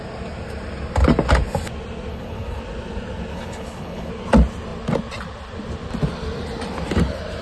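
Hard plastic carrying case of a SPRK portable camp stove being handled: a quick run of clicks and knocks about a second in, then one sharp knock near the middle as the stove goes in and the lid comes down, followed by a few lighter knocks.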